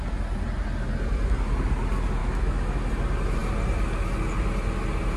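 Honda Mobilio idling steadily with its air conditioning running: an even low hum with a soft fan-like hiss.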